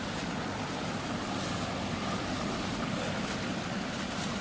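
Water rushing steadily out of a concrete outfall pipe through a metal grate and splashing into a lake: an even, unbroken rush of water.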